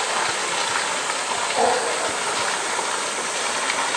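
Steady rushing of flowing water, with a short louder sound about two seconds in.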